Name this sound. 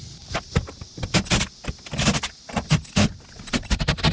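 wiring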